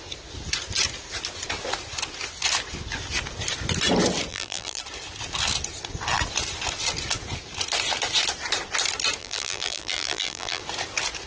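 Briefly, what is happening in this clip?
Pliers cutting and pulling old copper winding wire out of a 3 hp swimming-pool pump motor's stator, the stripping stage of a rewind. It sounds as a run of irregular sharp snips and clicks, some much louder than others.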